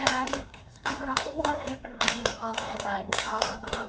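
A voice singing long, level notes, with sharp claps a few times a second between and over them.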